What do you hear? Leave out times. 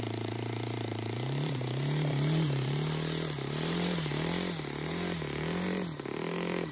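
Saito FA-50 four-stroke single-cylinder glow engine running on a test stand, turning its propeller.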